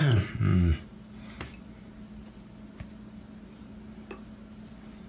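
A man coughs at the start. After it there are only a few faint light clicks over a low steady hum.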